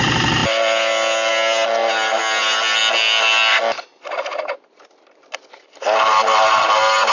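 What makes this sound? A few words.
wood lathe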